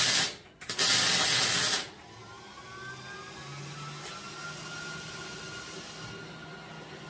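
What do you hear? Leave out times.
Wire-feed (MIG) welder tack-welding rebar legs to a steel base plate.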